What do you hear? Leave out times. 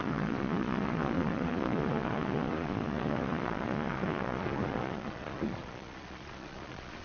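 1930s sedan driving along a dirt road.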